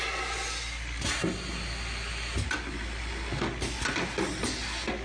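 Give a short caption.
Automated vacuum blood collection tube assembly machinery running with a steady hum, with irregular mechanical clicks and clacks as parts and tube trays move.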